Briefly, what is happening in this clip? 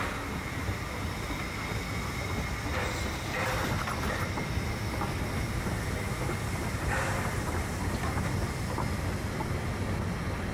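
DR class 99.23 2-10-2 tank steam locomotive working slowly past with its narrow-gauge train: a steady low rumble of engine and wheels.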